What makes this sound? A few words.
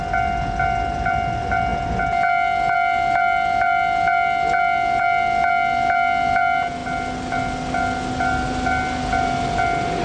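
crossing bell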